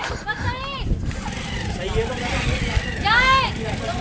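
Children shouting from a distance: three short, high calls that rise and fall in pitch, the last about three seconds in, over a low steady rumble.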